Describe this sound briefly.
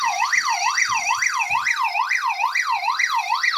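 Several emergency vehicle sirens sounding together, a fast yelp over slower rising and falling wails, played back through a TV speaker.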